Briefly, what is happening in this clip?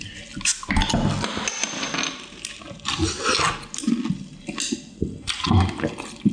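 Soju being poured from a green glass bottle into a drinking glass, the liquid glugging and splashing, amid short clicks and knocks of glass and tableware.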